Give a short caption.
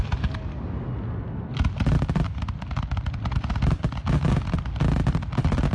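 Fireworks going off at close range: a rapid, dense string of shots and crackling bursts that runs without pause.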